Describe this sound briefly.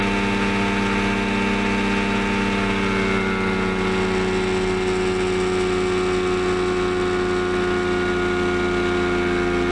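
Kolb Firestar II ultralight's pusher engine and propeller running steadily in cruise flight, heard from the open cockpit.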